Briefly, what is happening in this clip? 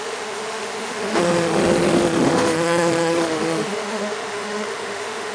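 Swarm of Melipona stingless bees buzzing steadily as they crawl and fly around a hand being fed sugar syrup.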